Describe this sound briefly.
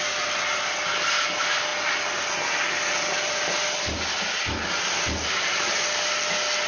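Bosch GAS 35 L AFC wet/dry dust extractor running steadily, a steady motor whine over the rush of suction as its floor tube picks up tile debris and dust from concrete.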